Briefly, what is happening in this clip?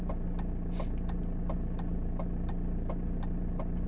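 Car engine idling with a steady hum, heard from inside the car, with a regular light ticking.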